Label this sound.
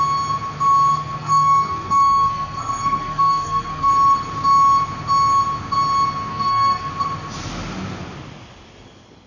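tow truck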